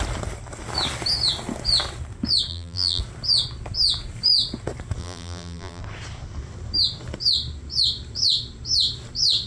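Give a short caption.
A chicken chick peeping repeatedly.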